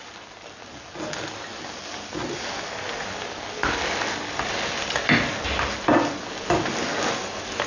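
Omelette frying in a nonstick pan, a steady sizzle that swells after about a second. Over it come about half a dozen sharp clicks and scrapes of a black slotted spatula against the pan as the omelette is folded over and pressed.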